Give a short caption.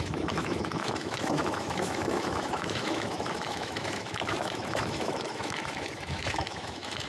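Bicycle in motion with a dog sidecar attached: steady rolling noise with a continual rattle of small clicks and knocks.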